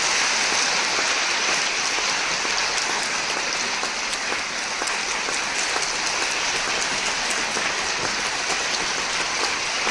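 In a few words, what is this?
applause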